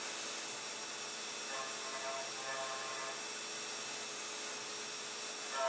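CNC milling machine cutting: the spindle and end mill run with a steady high whine over the cutting noise. A pitched ringing from the cut comes and goes twice.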